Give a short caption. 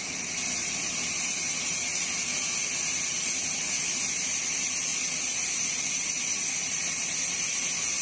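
Vertical bandsaw sawmill running, its blade cutting through a teak plank: a loud, steady high-pitched whine and hiss.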